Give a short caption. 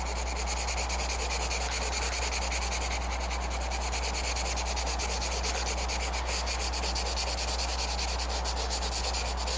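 A colored pencil scratching on paper in quick back-and-forth shading strokes, over a steady low hum.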